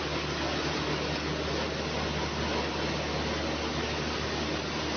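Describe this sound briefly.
Industrial zipper coil sewing machinery running continuously: a steady, dense mechanical noise with a low motor hum under it.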